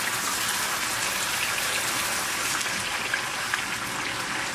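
Pieces of pork sizzling skin-side down in a wok of caramelized sugar, soy sauce and fish sauce: a steady frying hiss with small scattered crackles.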